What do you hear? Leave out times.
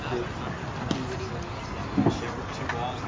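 Ballfield sound between pitches.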